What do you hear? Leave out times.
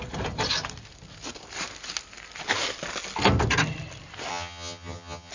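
Irregular knocks, scrapes and crinkling as a rusted running board is worked loose and lifted off an old truck, with cardboard rustling underfoot.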